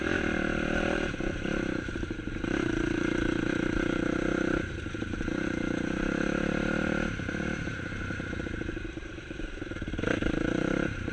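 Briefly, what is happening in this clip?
Dirt bike engine running on a trail ride, the throttle rolling off and back on several times.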